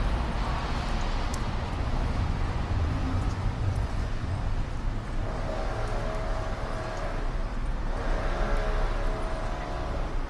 Zürich West, Schweiz - Brücken am Toni-Areal
Brücken am Toni-Areal, Zürich West
Zürich, Switzerland, 31 December 2014